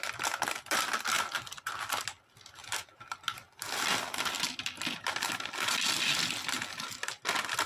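A plastic snack bag of Bingo Mad Angles chips crinkling as it is torn open and shaken, with a short lull about two seconds in. Near the end the chips pour out of the bag onto a plate.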